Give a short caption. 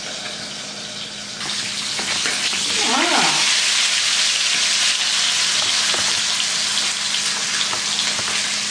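Spice-coated fish steaks shallow-frying in hot oil in a pan, sizzling steadily.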